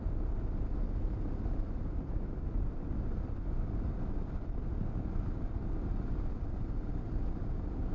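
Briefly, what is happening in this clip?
Motorcycle riding at road speed: the engine runs under a steady rush of wind and road noise.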